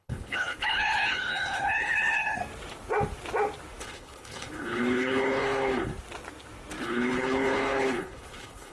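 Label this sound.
bangs and animal calls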